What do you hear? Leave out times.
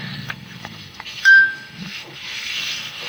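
Metal livestock bells clinking a few times.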